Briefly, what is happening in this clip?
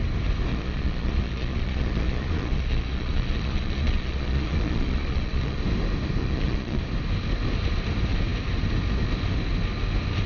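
Steady wind buffeting over the microphone of a moving motorcycle, with the motorcycle's engine running underneath at a constant cruising speed.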